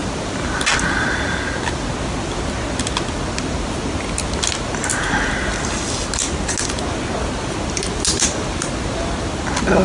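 Fingers picking at the plastic wrapping on a small lipstick tube: scattered small plastic clicks and brief faint crinkling, with the loudest clicks near the end. The wrapping is tearing partway instead of coming off.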